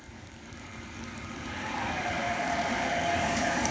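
A lone locomotive approaching under braking, its rumble growing louder. About two seconds in, a brake squeal sets in, sliding down in pitch and then holding a steady tone.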